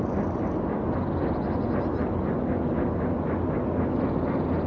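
LMS Jubilee class three-cylinder 4-6-0 steam locomotive working hard as it approaches, its exhaust giving a rapid, even chuffing beat over a steady rumble.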